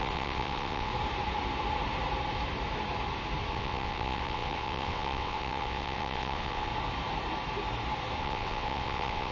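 Electric commuter train running at a steady speed, heard from inside the car: even rumble of wheels on rail with a constant running hum.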